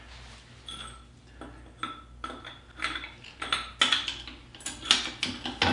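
Hydraulic bottle jack under a heavy surface grinder being pumped with its steel handle: quick metal clicks and clinks several times a second, starting about three seconds in, as the machine is raised. Before that, a few scattered knocks as a wooden block is set in place.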